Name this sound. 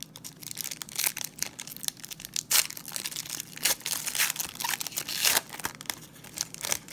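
card pack wrapper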